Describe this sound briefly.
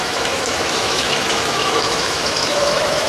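Paneer balls deep-frying in a pan of hot oil: a steady sizzle with fine crackling.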